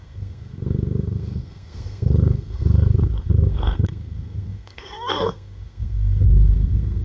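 Bengal cat purring in several low, pulsing runs, with one short meow about five seconds in.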